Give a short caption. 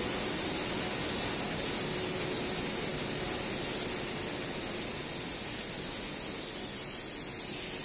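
Steady, loud noise of a running Supertec Cat 5/Cat 6 cable filler extrusion line, with its extruder and take-up capstans working, and a faint steady tone under it.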